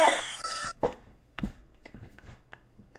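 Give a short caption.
People laughing hard in high-pitched, breaking bursts.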